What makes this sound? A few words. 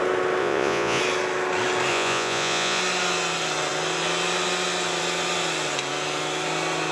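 chainsaw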